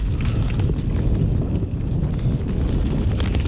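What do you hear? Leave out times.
Wind buffeting the microphone of a camera on a mountain bike riding along a singletrack trail, with tyre noise and the bike rattling and clicking over bumps.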